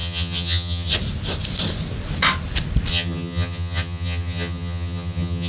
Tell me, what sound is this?
Sound effects > Human sounds and actions
I recorded myself itching my neck with my nails - Quality: bit of clothing rustling.
fingernail, fingernails, itch, itching, nails, neck, scratch, scratching, skin, touch